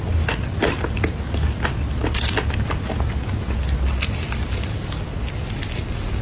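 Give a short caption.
Close-miked eating sounds of a person picking at and eating crispy fried chicken: irregular sharp clicks, crackles and mouth smacks.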